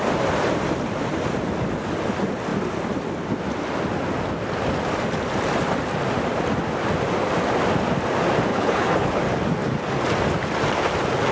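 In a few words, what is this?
river rapids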